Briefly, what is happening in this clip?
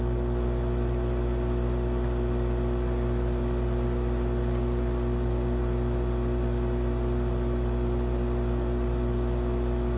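Hot air handpiece of a Kendal 852D+ rework station blowing steadily, its fan giving a constant whir with a steady hum, while heating a surface-mount chip to melt its solder.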